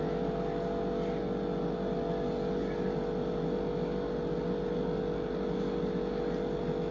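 A steady background hum made of several constant tones, unchanging throughout, with a couple of short light clicks near the end.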